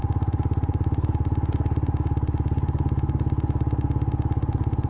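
Yamaha Sniper 150's single-cylinder four-stroke engine running through an MVR1 aftermarket power-pipe exhaust at a steady low speed, with an even, rapid beat of exhaust pulses.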